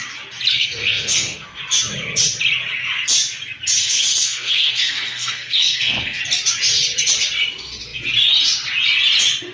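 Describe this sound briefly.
A flock of caged budgerigars chattering, a dense, continuous stream of high chirps and warbles with only brief lulls.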